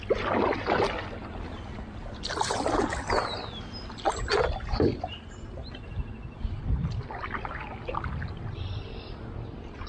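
Canoe paddle strokes: a paddle dipping and pulling through the river water in irregular splashes, strongest in the first five seconds and softer after.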